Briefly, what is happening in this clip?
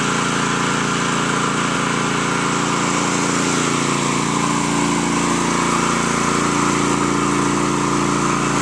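Gas-engine pressure washer running steadily, its engine note wavering slightly, with a steady hiss over it.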